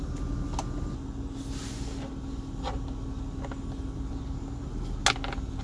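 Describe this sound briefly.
The 4.0 L V6 of a 2004 Toyota 4Runner idling with a steady hum.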